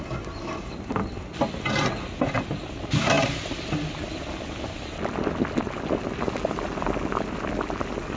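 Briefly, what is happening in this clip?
Pork gravy boiling hard in a large aluminium pot: a steady bubbling with many small pops.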